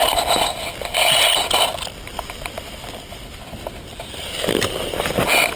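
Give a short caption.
Rustling and scraping of dry brush and gravel close to the microphone.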